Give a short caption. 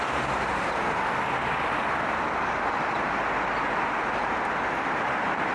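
Street traffic: an engine passes close by.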